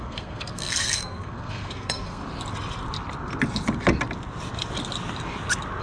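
Wind rumbling on the microphone, with a short hiss about half a second in and a couple of sharp knocks around the middle.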